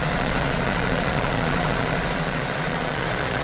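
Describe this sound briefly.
Kubota V2203 diesel engine idling steadily at an even speed.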